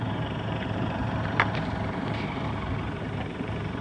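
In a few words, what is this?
boat engine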